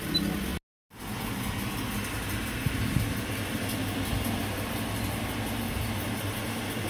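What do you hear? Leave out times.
Steady mechanical background noise with a few short knocks and rustles of a parcel being unwrapped and an amplifier board with its cables being handled on a bench.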